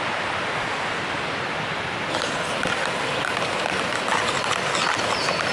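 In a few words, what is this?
utensil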